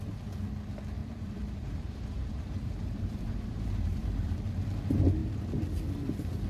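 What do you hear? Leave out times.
Inside a car driving on a rain-soaked road in heavy rain: steady low rumble of tyres and engine with rain on the car, broken by a few short knocks.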